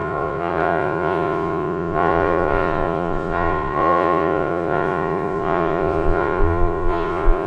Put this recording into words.
Sunday, The church bells ringing. I listening by my windows.